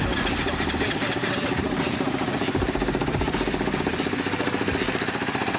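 Quad bike engine running at a steady idle, with a rapid, even chugging pulse.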